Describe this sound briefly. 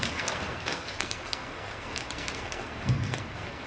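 Light, irregular clicks and rustling from hands fitting parts onto the shafts of a Honda Super Cub C90's open crankcase.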